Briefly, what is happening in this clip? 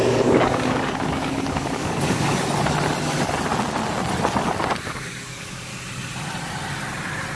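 Car engine running steadily.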